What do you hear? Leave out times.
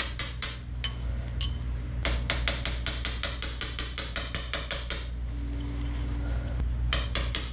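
Metal tool tapping on a socket-and-extension used as a seal driver, seating a new axle seal into the manual transmission case.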